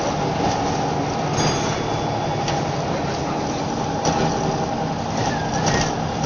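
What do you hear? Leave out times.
Scania L94UB single-deck bus heard from inside the saloon while under way: its diesel engine runs steadily with a constant whine, and the bodywork and fittings give frequent short rattles and clicks.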